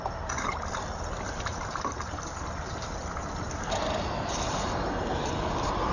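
Petrol trickling from a small gas can into a Kawasaki motorcycle's empty fuel tank, refuelling a tank that had run dry. Under it runs a steady low rumble that grows a little louder toward the end.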